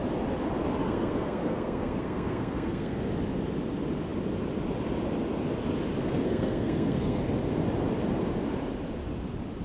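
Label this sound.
ocean surf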